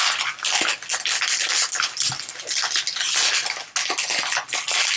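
Foil wrapper of a baseball card pack being torn open and crumpled by hand, a run of irregular crinkling rustles.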